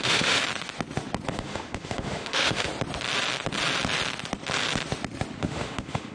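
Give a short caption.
A Hermes 196-shot compound firework cake firing a continuous barrage.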